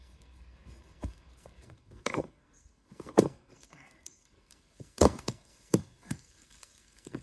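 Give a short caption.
Irregular sharp cracks and knocks of poplar bark being prised loose from a freshly felled log with a steel bar.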